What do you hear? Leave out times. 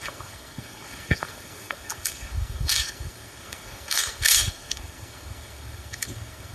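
Scattered faint, sharp clicks of a semi-automatic pistol being handled.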